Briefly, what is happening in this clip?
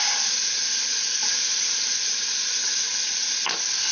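Teeth being brushed with a manual toothbrush close up: a steady wet scrubbing hiss.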